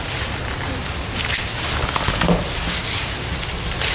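Pages of a Bible being leafed through: faint paper rustling with two soft clicks about a second apart, over quiet room tone.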